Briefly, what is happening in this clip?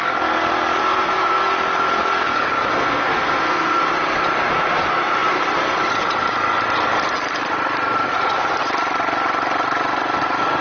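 250cc Honda motorcycle engine running steadily while riding on a dirt road, mixed with wind and road noise and a steady high-pitched tone held throughout.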